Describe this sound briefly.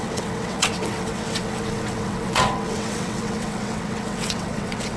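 Socket wrench being worked at the back of a wheel hub on its mounting bolts: two sharp metal clicks.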